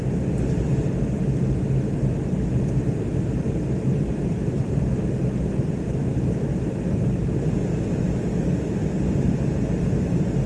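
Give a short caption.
Steady cabin noise inside an airliner during its climb after takeoff: engine drone and rushing airflow, a low even rumble.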